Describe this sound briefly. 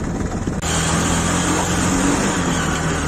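Motorcycle engine running as the bike is ridden along a road, with wind noise on the microphone.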